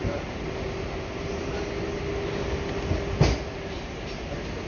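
New York City Subway 7 train running on elevated track, heard from inside the car: a steady rumble of wheels on rail with a faint steady hum. One loud clunk about three and a half seconds in.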